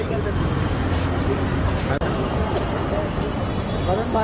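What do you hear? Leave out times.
Steady street traffic noise with a car engine running close by, and scattered shouts and voices from a crowd.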